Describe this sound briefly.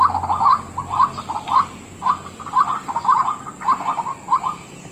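White-breasted waterhen (ruak-ruak) calls from a bird-lure recording.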